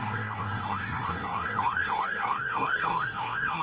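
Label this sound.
siren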